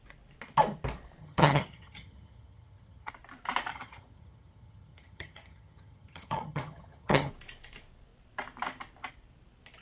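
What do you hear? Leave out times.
Brass .44 Magnum cases clicking against the metal shell holder and ram of a single-stage reloading press as each one is set in, belled in the expander die and pulled out, with clinks as cases go back into the loading block. Sharp clicks come in small groups.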